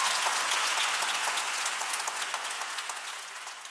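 Audience applauding, a dense patter of many hands clapping that gradually fades away.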